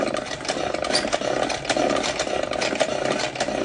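Vulcan toy sewing machine running and sewing a chain stitch through cloth, its needle bar and drive mechanism giving a fast, even clatter of rapid clicks.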